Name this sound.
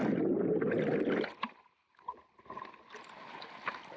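water splashing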